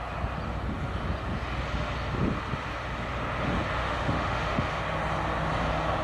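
Engines of several sports cars, mostly Ferraris, lapping a race circuit, heard at a distance and slowly getting louder as they approach.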